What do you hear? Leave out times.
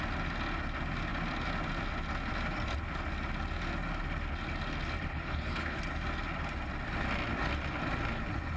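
Small race car engine running steadily, heard close up from the car itself.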